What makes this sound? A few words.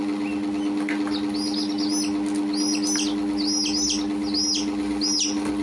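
chick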